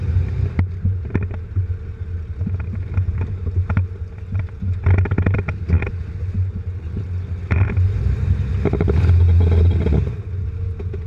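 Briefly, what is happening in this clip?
Jeep Cherokee XJ's engine running low under the chassis, its drone rising and falling with the throttle as it crawls a muddy trail. Frequent knocks, clunks and rattles come from the lifted suspension and tyres working over the ground and through puddles.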